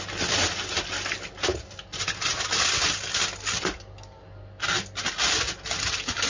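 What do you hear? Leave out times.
Aluminium foil crinkling and rustling as hands crimp it around the rim of a round baking pan.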